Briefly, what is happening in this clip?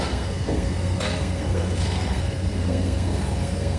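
Steady low drone of electroplating-line machinery on a screw-plating factory floor, with a few light knocks scattered through it.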